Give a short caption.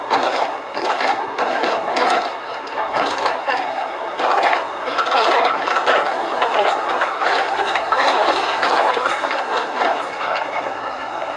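Hydraulic breaker on a Komatsu PC340LC excavator hammering concrete.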